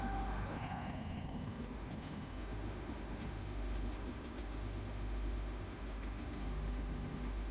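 Baby marmoset calling in high, thin whistles: long drawn-out phee-like whistles and quick runs of short falling chirps.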